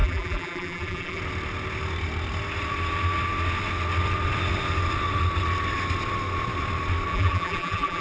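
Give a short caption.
Go-kart engine running at racing speed, heard from the driver's helmet, over a steady rush of wind and road noise. The engine's whine rises and falls with the throttle through the corners.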